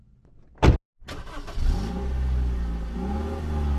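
A car door shuts with a single sharp knock, and just after it a car engine starts abruptly and keeps running with a low rumble, its pitch rising and falling as it revs gently.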